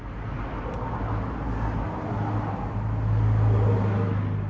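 A motor vehicle's engine hum that grows louder, is loudest about three to four seconds in, then fades, as of a vehicle passing.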